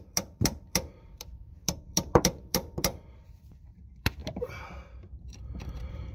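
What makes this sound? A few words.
tool tapping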